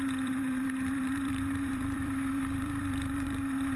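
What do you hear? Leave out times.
Motorcycle engine heard from on board while riding hard through bends: the engine note climbs and falls with the throttle.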